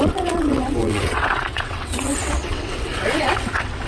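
Low, indistinct voices with a few clicks and rustles of things being handled, over a steady low rumble.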